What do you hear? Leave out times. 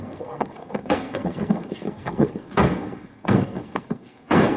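Plastic liftgate trim panel being pressed onto a Jeep Grand Cherokee liftgate, its push clips snapping home.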